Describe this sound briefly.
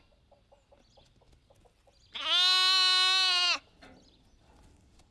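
A lamb bleating again and again, about nine separate bleats.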